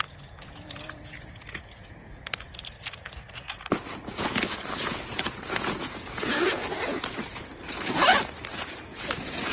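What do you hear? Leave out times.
Zippers on a fabric backpack pulled open in a series of quick strokes.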